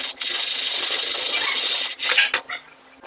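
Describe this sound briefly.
Hand file scraping back and forth across the steel of a chisel clamped in a vise.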